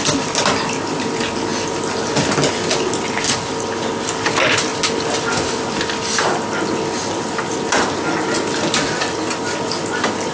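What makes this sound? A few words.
puppy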